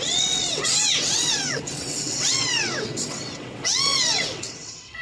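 Kittens mewing: about five short, high-pitched mews, each rising and then falling in pitch. Near the end a different cat starts a longer, steadier cry.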